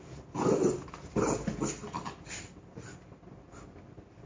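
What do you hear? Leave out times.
West Highland white terrier growling in several short bursts while playing with and shaking a rope toy.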